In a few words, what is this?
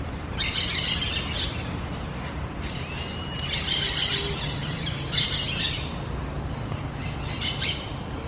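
parakeet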